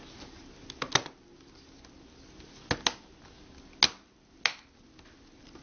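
The plastic clips of an HP Mini 210 netbook's base panel snapping into place as the panel is pressed down: about five sharp clicks spread over a few seconds, two of them close together about a second in.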